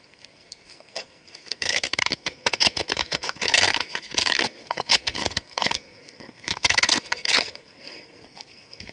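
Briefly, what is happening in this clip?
A knife cutting and scraping a green bamboo tube.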